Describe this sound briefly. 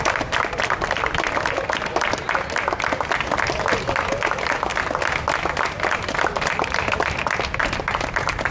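Audience applauding, a long, steady round of clapping from many hands.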